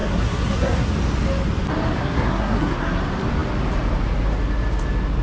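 Steady road traffic noise of a busy city street, a continuous hum of passing cars and buses.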